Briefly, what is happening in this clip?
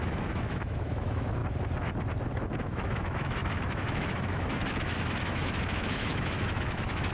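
A dual-sport motorcycle riding a gravel road: steady wind noise buffeting the microphone over the bike's engine running at a steady cruise.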